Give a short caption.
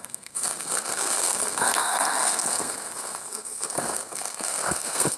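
Plastic packing material, bubble wrap and plastic bags, crinkling and rustling with many irregular small crackles as the contents of a shipping box are moved around.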